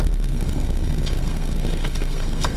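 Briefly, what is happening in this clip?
Rally car's engine running at low speed as heard from inside the cabin, a steady low rumble as the car creeps forward on snow, with a few sharp clicks.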